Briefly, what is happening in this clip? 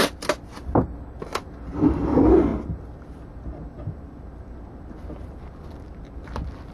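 Short pieces of tape being torn and pressed onto plastic wrap.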